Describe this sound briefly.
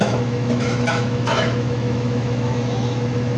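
A steady electrical hum from a kitchen appliance motor runs throughout.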